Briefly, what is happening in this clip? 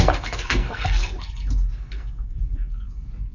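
Freshly caught fish, a large grouper among them, splashing and thrashing in the water of a boat's fish hold.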